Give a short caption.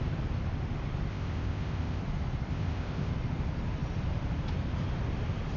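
Steady low rumble of road traffic in a city street.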